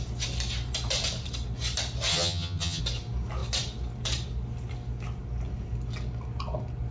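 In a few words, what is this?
dog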